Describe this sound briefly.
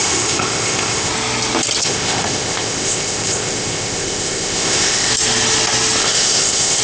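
Chuck roast searing in hot oil in a Power XL electric pressure cooker.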